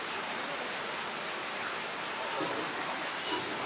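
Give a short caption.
Steady rushing hiss of falling water, even and unbroken.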